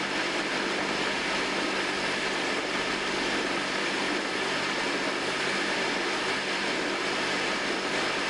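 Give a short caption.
Ninja Smart Screen blender motor running steadily at speed, blending egg and oil into mayonnaise as it emulsifies.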